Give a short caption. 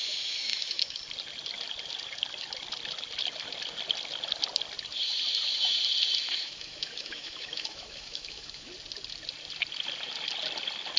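Underwater scuba regulator exhalations.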